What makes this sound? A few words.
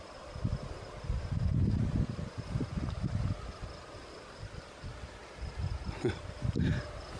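footsteps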